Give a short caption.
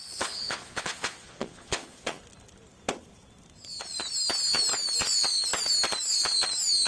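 Burning wang chuan ship and its pyre crackling with sharp, irregular cracks and pops.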